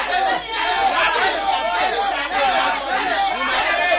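Speech only: a man praying aloud in a fast, unbroken stream.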